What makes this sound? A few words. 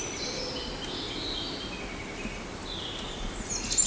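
bird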